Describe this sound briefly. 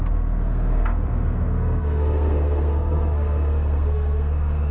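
Skid steer loader's diesel engine running steadily, heard from inside the operator's cab.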